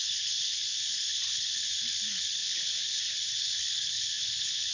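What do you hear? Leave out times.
Steady, high-pitched insect chorus droning without a break.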